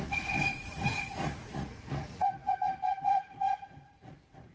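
Steam locomotive 656 working away with a rapid beat of exhaust chuffs, about four a second, with steam hissing. About two and a half seconds in, its steam whistle sounds for nearly two seconds and cuts off, after which the chuffing carries on more quietly.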